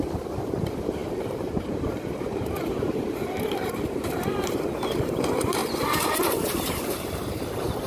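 An electric RC speedboat, a Vector SR80 Pro, running out on the lagoon, heard under wind on the microphone and water noise at the shoreline, with faint bird calls. The sound grows a little louder around five and a half to six and a half seconds in.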